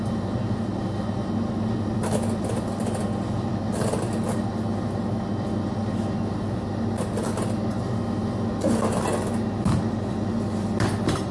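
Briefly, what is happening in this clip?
Irregular knocks and scrapes of bread dough being divided and handled on a marble work counter, over a steady background hum.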